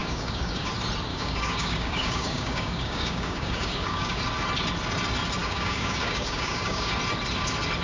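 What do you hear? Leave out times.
Birds chirping in short calls scattered throughout, over a steady hiss of gentle rain and a low, even background rumble.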